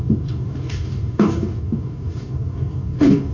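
Knocks and clunks from a steel .50 cal ammo can being handled and worked with a screwdriver during assembly: two louder knocks with a short ring, about a second in and near the end, and a couple of fainter taps between.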